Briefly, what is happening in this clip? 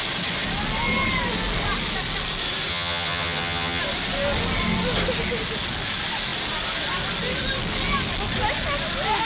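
A small children's roller coaster in motion: a steady rushing noise from the running train.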